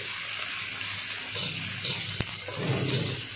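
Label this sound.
frying food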